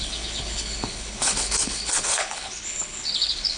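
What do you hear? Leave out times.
Kitchen knife cutting red and green bell peppers on a wooden cutting board.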